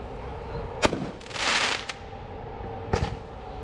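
A 9-shot, 350 gram consumer firework cake firing. There is a sharp bang about a second in, then a brief hissing rush, and another sharp bang about three seconds in.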